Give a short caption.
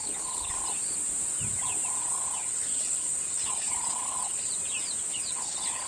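Bush ambience: a steady high-pitched insect drone.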